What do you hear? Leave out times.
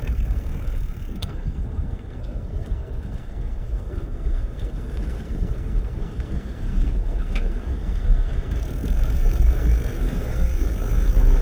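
Wind buffeting the microphone while riding a folding bike, with the low rumble of its tyres rolling over wooden boardwalk planks.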